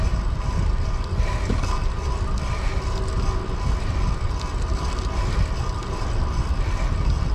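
Wind buffeting the microphone of a bicycle rider's camera during a fixed-gear ride into a headwind: a steady, gusting low rumble.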